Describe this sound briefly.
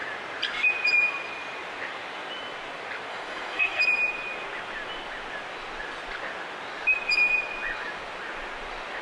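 Wild forest birds calling in mountain ash forest.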